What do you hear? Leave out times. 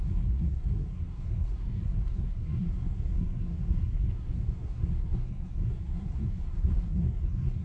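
Wuppertal Schwebebahn Generation 15 suspended car running along its overhead steel rail, heard from aboard: a steady low rumble with a constant hum over it.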